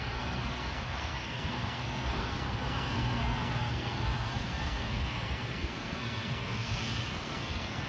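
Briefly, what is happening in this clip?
Distant airliner jet engines running, a steady rumble with a hiss.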